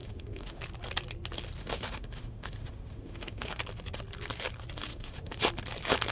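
Plastic-foil trading-card pack wrapper of a 2017 Optic football pack being torn open and crinkled in the hands, with irregular crackles and rips.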